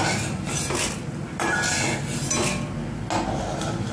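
Metal spatula scraping and knocking against a steel wok as deep-fried flattened rice (chire) is lifted out of the oil, with about four sharp strikes.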